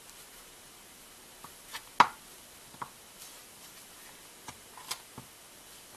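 Handling noise as gloved hands seat a rubber seal on a plow light housing: a few scattered light clicks and knocks, the loudest about two seconds in.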